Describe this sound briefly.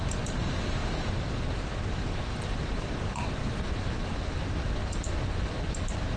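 Computer mouse clicking: several sharp clicks, mostly in quick pairs.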